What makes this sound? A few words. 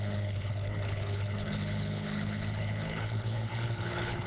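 motorcycle engine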